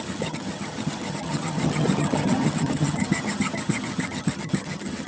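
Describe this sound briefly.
Colouring on paper.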